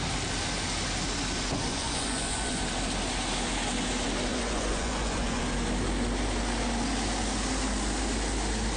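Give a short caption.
A faint distant rumble.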